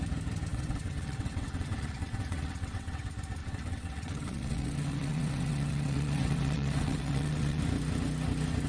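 Portable gasoline generator running just after being pull-started, rough at first and then settling into a steadier, slightly louder run about four seconds in.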